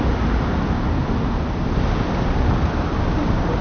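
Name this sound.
traffic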